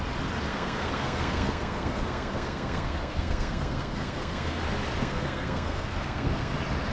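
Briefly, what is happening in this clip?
Wind blowing on the microphone over the steady wash of small waves on a sandy beach.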